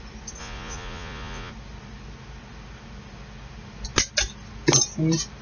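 A handheld metal hole punch working a paper tag: a few faint clicks, then two sharp clacks about three and a half and four and a half seconds in as the punch is used and put down, with a little paper handling.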